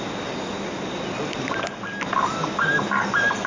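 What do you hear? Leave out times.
Forest birds calling over a steady background hiss: a few thin, high, falling calls early on.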